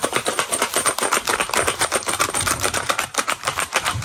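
Rapid ratchet clicking, about ten clicks a second and uneven in loudness, running without a break, as fittings on a small wooden children's table and chair are tightened.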